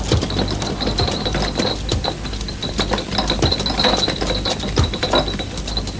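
Irregular light clicking and rattling, ratchet-like, from a street vendor's wheeled pushcart rolling along, with a faint steady high-pitched tone running under the clicks.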